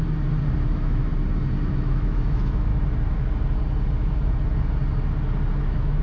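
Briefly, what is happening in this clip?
Cabin noise of a NefAZ 5299 city bus on the move: a deep, steady rumble of engine and road, with the engine's drone rising and falling in pitch as the bus speeds up and eases off.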